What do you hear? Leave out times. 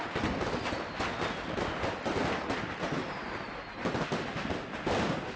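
Firecrackers and fireworks going off without a break: a dense, loud crackle packed with sharp bangs.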